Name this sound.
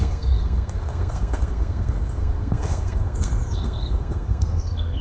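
bird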